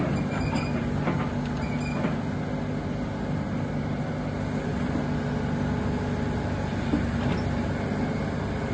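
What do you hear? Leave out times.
Fermec 860 backhoe loader's diesel engine running steadily while the hydraulic backhoe arm is worked.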